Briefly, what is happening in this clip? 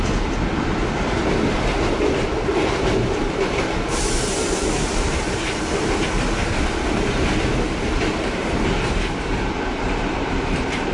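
Passenger-car interior of a ČD class 475 'Žabotlam' electric multiple unit on the move: the steady rumble of wheels and running gear on the track.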